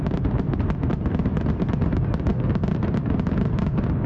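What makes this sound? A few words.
fireworks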